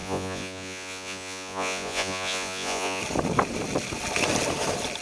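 Mountain bike rolling down a trail covered in dry leaves: a steady rustle of tyres through the leaf litter, with a few sharp clicks, and wind on the microphone.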